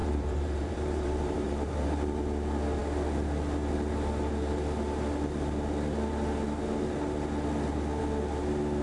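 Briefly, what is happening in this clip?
Cessna 172R's four-cylinder Lycoming engine and propeller at full throttle, heard from inside the cockpit through the short-field takeoff roll and climb-out.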